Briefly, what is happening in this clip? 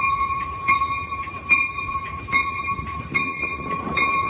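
Amtrak San Joaquin passenger train pulling out, its bilevel cars rolling past with a low, uneven rumble.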